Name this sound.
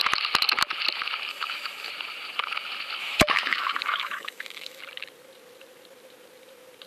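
water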